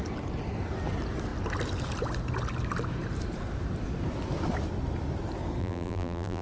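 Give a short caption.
Steady low wind rumble on the microphone.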